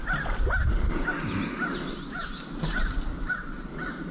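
A bird calling over and over, short calls about two a second, with thinner chirps from other birds and the steady background rush of the high creek.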